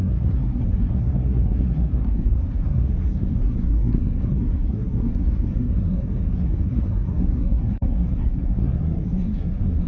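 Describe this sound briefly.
Steady low rumble of jet airliner cabin noise, engines and airflow heard from a window seat.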